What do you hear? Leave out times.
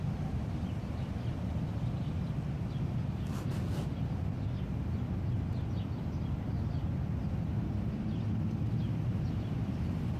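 Outdoor ambience.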